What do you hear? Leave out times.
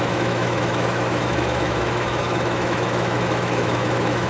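Film projector running: a steady mechanical whirr of the motor and film transport over a constant low hum.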